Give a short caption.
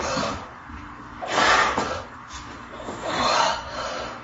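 A man's hard breaths with each rep of heavy single-arm dumbbell rows.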